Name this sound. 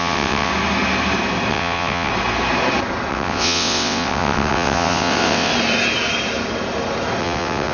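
bus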